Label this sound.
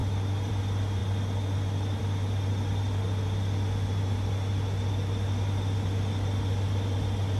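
turboprop airplane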